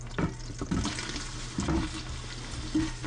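Chopped onion scraped off a wooden cutting board into an Instant Pot's inner pot of hot butter on saute, with several knocks and scrapes of the board and knife against the pot. A sizzling hiss swells from about half a second in as the onion lands in the butter.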